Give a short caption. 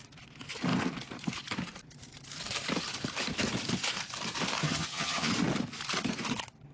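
Hands stirring through a bin full of plastic lip gloss and lipstick tubes and small packaged boxes, the tubes clattering against each other and the packaging crinkling, in spells broken by short pauses.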